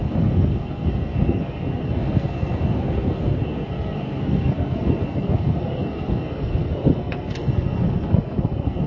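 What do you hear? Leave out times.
Headwind of nearly 25 knots rushing over the deck and buffeting the microphone, over the boat's diesel engine running hard at about 2,000 rpm.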